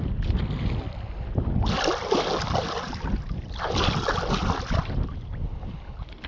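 Water splashing close to the microphone in two bouts, one about one and a half seconds in and another about three and a half seconds in, over a low rumble of wind buffeting the microphone.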